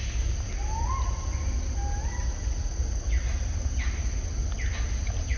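Outdoor ambience of a steady high insect drone over a low rumble, with a bird giving two short rising whistles, about half a second in and again a second later.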